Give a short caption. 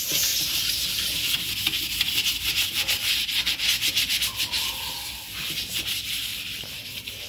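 Green scouring pad scrubbing a white ceramic wash basin.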